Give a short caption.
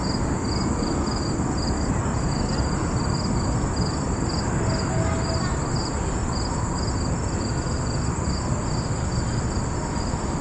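Chorus of insects singing in the trees: a steady high trill with a chirp pulsing in an even rhythm, over a low steady rumble.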